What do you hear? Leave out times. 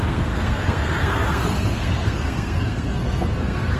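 Steady roar of highway traffic.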